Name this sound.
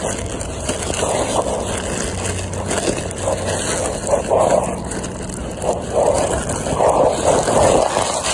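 car, food wrapper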